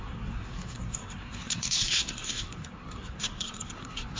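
Small metal clicks and scrapes as a welding tip cleaner's fine wire is picked from its set and worked through a clogged carburetor jet to clear it, with a brief cluster of sharper clicks about two seconds in.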